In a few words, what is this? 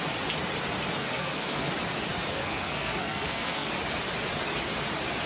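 rain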